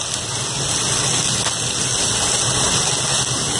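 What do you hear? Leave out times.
Chopped onions sizzling in hot oil in a kadhai, a steady crackling hiss that starts as they drop in, with a few light knocks.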